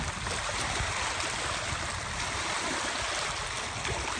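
Steady rushing of water, with irregular low rumbling underneath.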